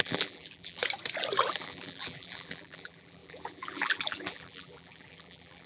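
Footsteps wading through shallow, muddy swamp water among grass and undergrowth: irregular splashing and sloshing in two spells, with a couple of sharp clicks.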